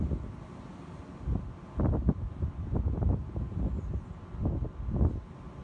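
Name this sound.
wind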